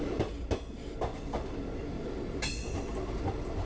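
Passenger train running along the track, its wheels clacking over rail joints several times in the first second and a half over a steady rumble. A little past halfway the wheels give a brief high-pitched squeal, typical of flanges grinding as the train takes a curve.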